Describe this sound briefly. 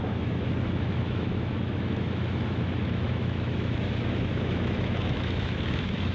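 Avro Lancaster's Rolls-Royce Merlin V12 piston engines running on the ground at low power, a steady deep drone.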